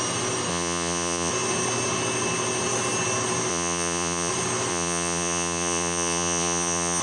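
KitchenAid stand mixer running steadily, its whisk beating whipped cream with condensed milk in a steel bowl.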